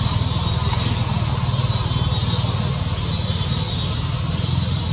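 Steady outdoor ambience: a low rumble under a high hiss, with one short squeak right at the end.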